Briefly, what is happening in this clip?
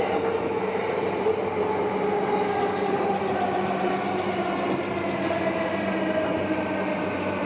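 Heard from inside the carriage, a JR Yamanote Line E235-series commuter train runs over a steady rumble of wheels on rail. The traction motors' whine falls slowly in pitch as the train slows for the next station.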